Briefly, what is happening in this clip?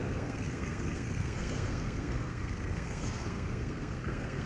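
Honda Fan 150 motorcycle's single-cylinder engine running as the bike rides along a wet road, under steady wind rumble on the camera microphone and tyre hiss.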